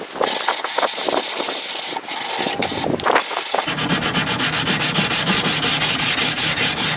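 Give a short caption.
Hand sanding of a freshly heat-treated Sleipner steel knife blade with abrasive paper on a block, lubricated with WD-40, to clean off the heat-treat scale: fast back-and-forth rasping strokes with a few short breaks.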